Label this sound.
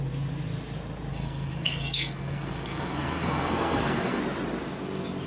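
prinia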